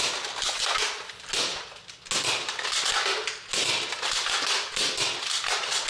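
Two Nerf Maverick REV-6 spring-plunger revolvers being primed and fired in quick succession: an irregular run of sharp snaps and clacks from the slides and the plunger shots.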